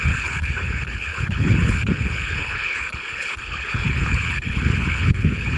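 Steady static hiss from a Grundig G2 Reporter radio's speaker as it is stepped up the FM band through empty frequencies, with wind gusting on the microphone.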